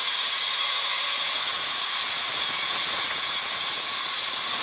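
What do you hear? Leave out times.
Large vertical sawmill band saw running and ripping planks: a steady, high hiss of the blade through the wood.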